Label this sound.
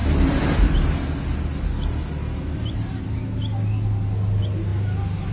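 goshawk chick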